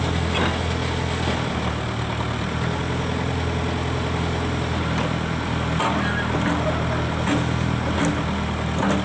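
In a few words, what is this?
backhoe loader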